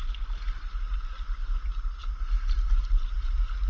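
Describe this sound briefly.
Wind rumbling on the microphone over soft water noise as a stand-up paddleboard moves across the sea, with a steady high whine.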